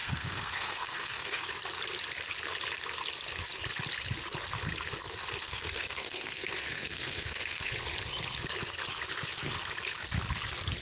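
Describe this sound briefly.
Water trickling and running over a muddy bank into brown floodwater.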